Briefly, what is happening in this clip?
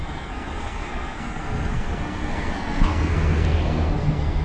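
Steady rumble of road traffic and construction machinery.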